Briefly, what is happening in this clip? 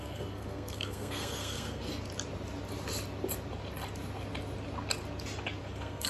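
Close-miked eating sounds: a man chewing mouthfuls of rice and pea-and-paneer curry eaten by hand, with scattered small wet mouth clicks and the squish of fingers mixing rice on a paper plate. A steady low hum runs underneath.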